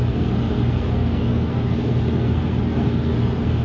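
A running fan's steady low hum, with a faint steady tone through it.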